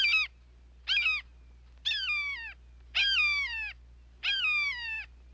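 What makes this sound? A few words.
hawk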